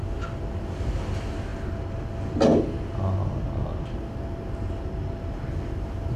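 Steady low hum of a room's ventilation, with a faint steady tone running through it. One brief loud sound comes about two and a half seconds in.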